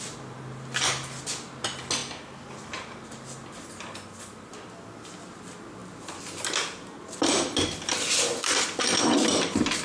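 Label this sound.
demolition hammer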